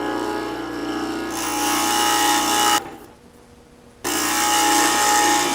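Scroll saw running, its blade cutting a small piece of thin wood as the piece is turned along a marked line. The sound cuts out abruptly about three seconds in and comes back a little over a second later.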